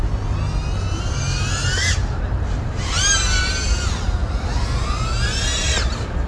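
FPV quadcopter's motors whining, the pitch rising and falling with the throttle: a rising whine that cuts off about one and a half seconds in, a rise and fall a second later, and a long climb near the end, over a steady low rumble.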